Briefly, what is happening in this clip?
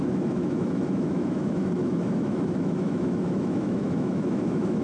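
Steady in-cabin noise of an Airbus A340-600 in flight: an even, low rushing drone of airflow and its four Rolls-Royce Trent 500 engines, unchanging throughout.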